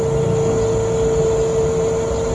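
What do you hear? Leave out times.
Electric motor and gearbox of a homemade RC model crane whining steadily as its telescopic boom extends.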